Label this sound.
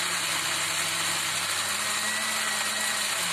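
blender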